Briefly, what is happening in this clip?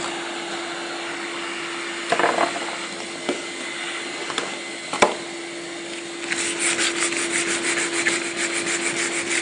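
Compressed-air nozzle blasting alkyd paint off a wooden door panel, in two long hissing bursts.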